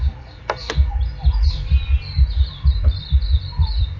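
Small songbird chirping, with a quick run of repeated chirps in the second half, over a low irregular rumble of wind on the microphone; two sharp clicks about half a second in.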